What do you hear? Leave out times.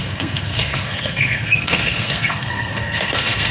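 Rustling and snapping of dry undergrowth being handled, with birds chirping.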